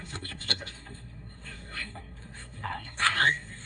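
Soft rustling and dabbing of a paper tissue blotting wet ink-dyed lace, with a short rising animal-like cry about three seconds in, the loudest sound.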